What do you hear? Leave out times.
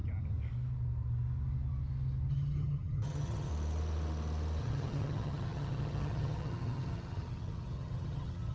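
Off-road vehicle engine running loud at crawling speed, its pitch rising and falling with the throttle.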